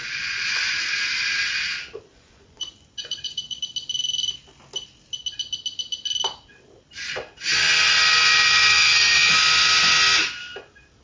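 Small electric motors in an RC model battleship whirring as a gun turret turns. There is a steady whir for about two seconds, then two short runs of quick pulsing whirs, then a louder steady whir lasting about three seconds.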